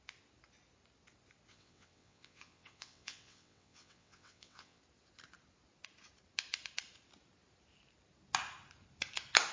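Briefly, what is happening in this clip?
Thin metal spatula scraping and picking pressed eyeshadow out of the pans of a plastic compact palette: an irregular string of small scratches and clicks.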